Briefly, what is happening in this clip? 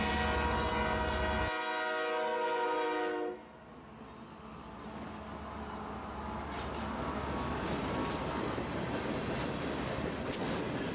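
CSX freight train passing close: the lead diesel locomotive's multi-tone air horn sounds a series of long blasts with one short blast among them, over the heavy rumble of the diesel engines.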